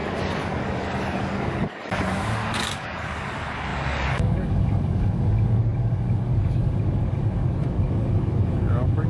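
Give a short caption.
Roadside highway traffic noise with scattered clicks and knocks.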